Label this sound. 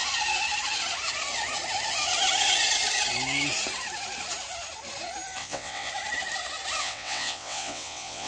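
RC car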